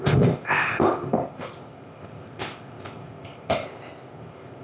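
Metal spoons scraping and clinking against ceramic bowls and plates. A run of scraping and knocks comes in the first second and a half, then two single sharp clinks later.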